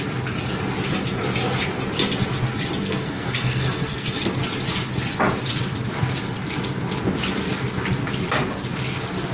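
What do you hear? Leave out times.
Water from a garden hose spraying steadily and splashing onto a sheep's wet coat and the floor as it is washed.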